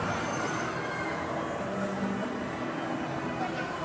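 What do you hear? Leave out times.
Loud, steady background ambience of a busy exhibition hall: a dense wash of noise and hum with indistinct voices mixed in.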